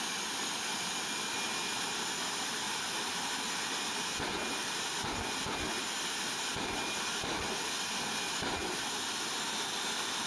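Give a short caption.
Jet funny car's turbine engine running with a steady high whine.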